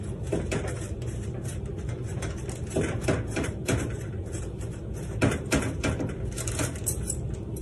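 Metal forks scraping and shredding baked spaghetti squash into strands: a run of short, uneven scrapes and clicks, busiest about three seconds in and again near the six-second mark, over a steady low hum.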